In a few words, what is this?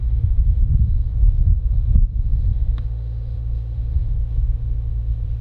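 wind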